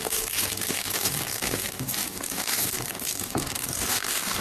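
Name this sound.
sardine tin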